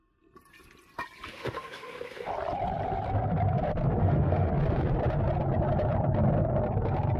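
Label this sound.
pouring water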